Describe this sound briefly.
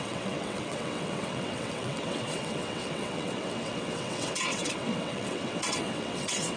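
Thin metal skewers clinking against a stainless steel bowl as pieces of grilled mutton sekuwa are pushed off them.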